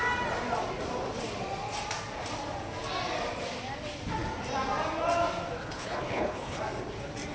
Colegio Pinillos, Bolívar, Colombia - Pinillos
Students prepare for finishing their day at the courtyard of old-time Colegio Pinillos